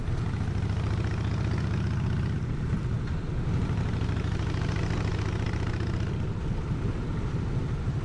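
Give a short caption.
Harley-Davidson Fatboy's V-twin engine running under way, its note rising and falling several times as the rider works the throttle.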